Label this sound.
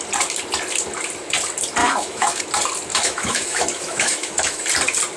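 water splashing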